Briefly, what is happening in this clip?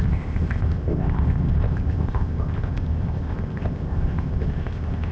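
Wind rumbling on the microphone over water lapping against a plastic kayak hull: a steady low rumble with small scattered splashes and ticks.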